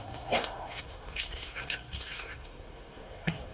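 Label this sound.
baking paper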